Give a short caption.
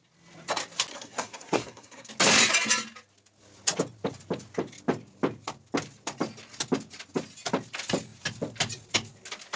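Formwork being stripped from a concrete wall.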